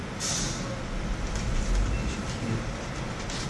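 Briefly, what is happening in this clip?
Low, steady rumble of a large passing vehicle.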